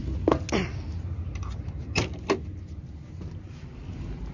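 Climbing into an excavator cab: four sharp metal knocks and clanks in two quick pairs, about half a second in and again just after two seconds, over a steady low rumble.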